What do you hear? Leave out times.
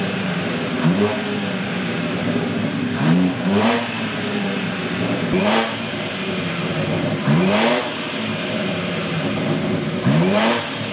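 BMW X3 M's twin-turbo inline-six revved again and again while standing still.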